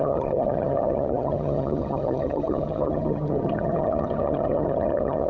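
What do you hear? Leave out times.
Underwater bubbling recorded while scuba diving.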